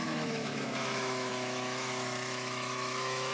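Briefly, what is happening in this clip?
Suzuki Jimny's engine revving hard and easing off again and again as the 4x4 struggles through deep mud.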